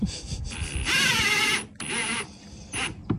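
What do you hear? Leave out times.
Cordless drill-driver running in short bursts, driving screws through the hinges into a wooden door. There are four bursts.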